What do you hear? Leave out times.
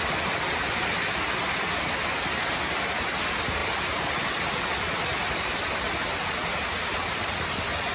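Rain falling steadily: an even hiss with no thunder or separate loud drops.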